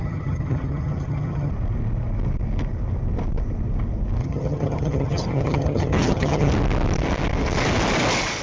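Loud rumble of a moving vehicle with wind buffeting the microphone and scattered clicks, growing harsher and noisier over the last few seconds before cutting off suddenly.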